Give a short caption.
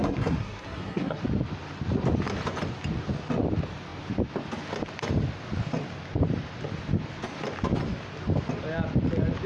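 Automatic soap packing machine running: a steady low hum with irregular clicking and clatter from its moving parts and the wrapped soap bars.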